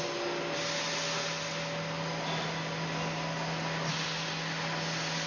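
Tormach 1100MX CNC mill spindle at around 8,000 RPM, adaptive-pocketing 6061-T6 aluminium with a quarter-inch end mill under flood coolant. A steady spindle and cutting tone sits under a hiss of coolant spray and flying chips that thickens about half a second in as the cut gets going.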